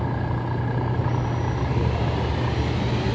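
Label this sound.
background rumble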